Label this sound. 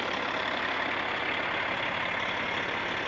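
truck engine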